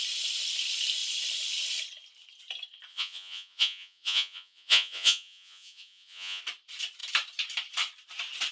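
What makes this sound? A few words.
water tap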